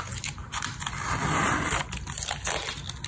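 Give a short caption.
Blue painter's tape being peeled off watercolor paper: a series of soft, quick crackling rips.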